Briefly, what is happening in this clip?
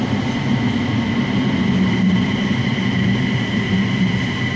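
Busan Subway Line 4 rubber-tyred light-metro train running into the station.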